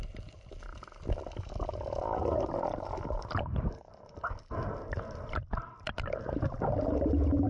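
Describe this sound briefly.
Water gurgling and sloshing close to the microphone, with scattered clicks and knocks and a few louder bubbling surges that drop in pitch.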